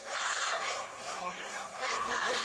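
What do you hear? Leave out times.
Cheerleaders chanting a cheer in unison: high voices shouting in short, rhythmic bursts.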